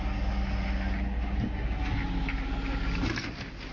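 Truck-mounted crane's engine running at a steady idle, a low even hum. About three seconds in it gives way abruptly to noisier clatter.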